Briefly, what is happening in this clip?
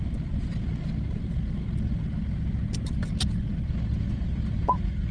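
Steady low rumble of a semi-truck's diesel engine running, heard inside the sleeper cab.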